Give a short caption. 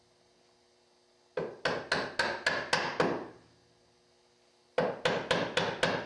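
A wood chisel driven by quick mallet blows, chopping waste from the half-blind dovetail pin sockets in a hardwood drawer front.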